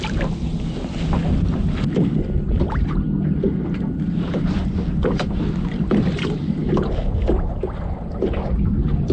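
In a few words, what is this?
fish splashing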